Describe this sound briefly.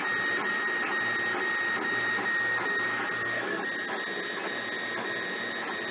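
An FDM 3D printer running upside down, printing onto an overhead bed. Its stepper motors whir in shifting tones as the print head moves, over a steady whine.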